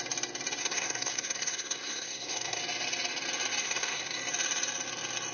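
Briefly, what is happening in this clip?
Small bench-top bandsaw running and cutting thin lite-plywood wing ribs.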